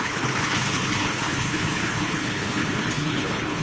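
Steady background noise with a faint constant low hum and no distinct events.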